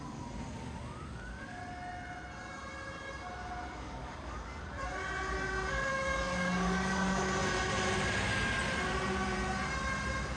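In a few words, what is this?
siren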